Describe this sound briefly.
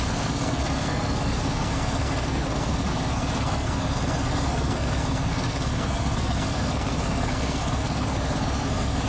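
Outrigger boat's engine running steadily under way.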